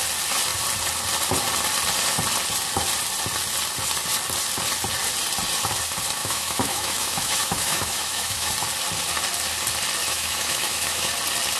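Chopped onion and tomato sizzling in oil in a nonstick frying pan, with a wooden spoon stirring and scraping through them and knocking against the pan every second or so.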